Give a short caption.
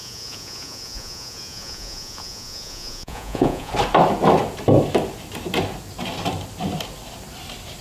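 Cordless nailer firing nails into wooden trim: a quick string of sharp shots.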